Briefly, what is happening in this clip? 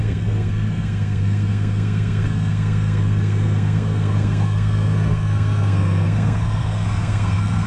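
John Deere 8100 tractor's six-cylinder turbo diesel engine running steadily under load while pulling an offset disc harrow through tilled soil.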